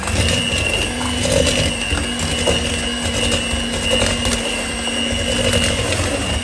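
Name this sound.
hand mixer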